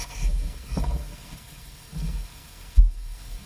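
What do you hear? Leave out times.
Irregular dull thumps and knocks as a small pot of craft paint is shaken and tapped upside down over a plastic bowl to get the paint out.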